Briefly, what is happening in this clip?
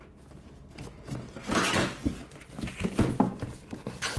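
Cardboard router packaging being handled on a table: the boxes slide, scrape and knock, with irregular rustles and thuds throughout.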